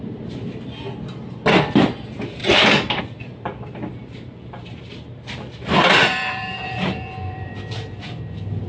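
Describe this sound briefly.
Knocks, bumps and clatters of a portable circular saw and a wooden sled being handled on a metal saw table, with no motor running.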